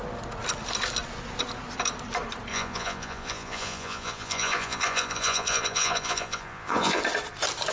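Light metallic clicks and clinks of a homemade cylinder-liner extractor being fitted by hand: a washer and nut threaded onto its threaded rod, with a busier run of clinks about six and a half seconds in as the steel bar is handled over the liner.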